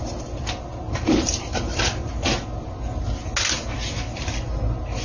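A few scattered light clicks and rustles of hands handling food and wrappings on a kitchen counter, the sharpest about three seconds in.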